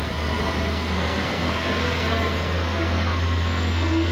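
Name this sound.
traffic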